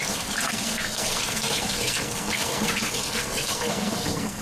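Kitchen tap running into a sink, the water splashing unevenly as a raw salmon fillet is rinsed under the stream by hand.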